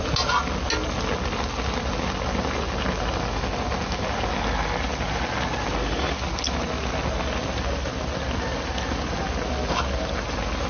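Vinegar broth of fish and vegetables simmering in a wok, a steady bubbling hiss as the broth cooks down. Two sharp clicks about half a second in.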